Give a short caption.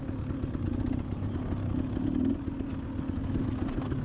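Dual-sport motorcycle engine riding along, its pitch rising and falling as the throttle opens and closes and the gears change.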